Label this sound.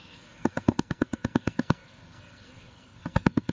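gold pan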